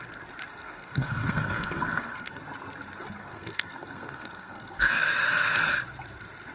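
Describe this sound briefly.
Scuba diver breathing through a regulator underwater.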